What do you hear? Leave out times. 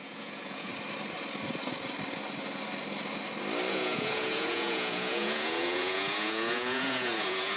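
Aprilia RS 50's 50cc two-stroke single-cylinder engine accelerating hard through the gears. The engine note climbs and drops back at each of several gear changes.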